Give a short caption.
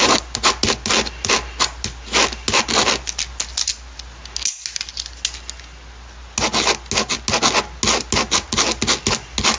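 Pen writing on paper: runs of quick scratchy strokes with short pauses between them, over a faint steady low hum.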